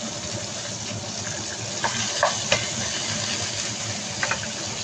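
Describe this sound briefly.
Raw chicken pieces sizzling in hot oil in a pot.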